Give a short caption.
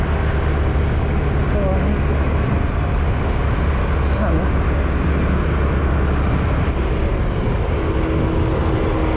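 Yamaha Grand Filano Hybrid scooter's 125 cc single-cylinder engine running steadily on the move, with wind and road rush on the camera and passing traffic.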